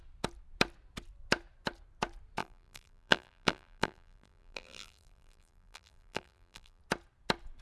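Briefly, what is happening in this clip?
Onion being grated on a stainless steel box grater into an enamel bowl.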